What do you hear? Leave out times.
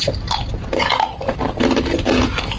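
Hard clear ice being bitten and chewed: a dense, continuous run of sharp cracks and crunches.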